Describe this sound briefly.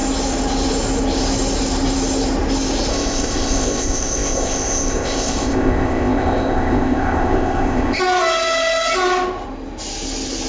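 SNCF X2200-series diesel railcar running along the line, with a steady drone and rail noise.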